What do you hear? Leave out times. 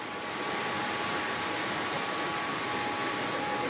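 Industrial machinery running steadily, most likely a disc ceramic vacuum filter installation with its motors and vacuum pump, giving a dense hum with a couple of constant tones.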